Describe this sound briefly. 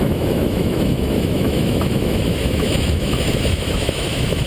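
Strong wind buffeting the microphone of a camera mounted aboard a heeling sailboat, a loud, steady rush, mixed with the wash of the hull driving through choppy water.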